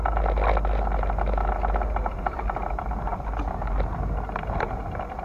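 Outdoor city-square ambience on a walking camera's microphone: a constant low rumble with a hiss and many small clicks and rustles throughout.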